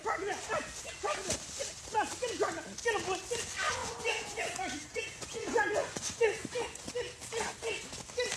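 A rapid string of short, pitched yelps and cries, two or three a second, from a Doberman and a man's voice as the dog bites and tugs at the man in a crocodile costume.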